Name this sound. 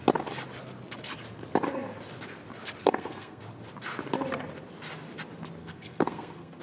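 tennis ball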